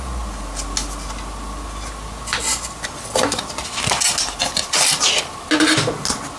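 CD album packaging being handled: a quiet start, then scattered clicks and short rustles from a few seconds in, turning into a denser rustling near the end.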